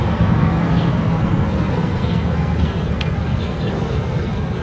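Outdoor ambience: a steady low rumble with faint bird chirps, and a single sharp click about three seconds in.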